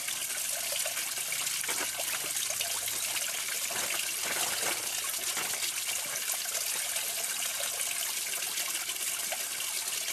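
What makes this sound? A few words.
water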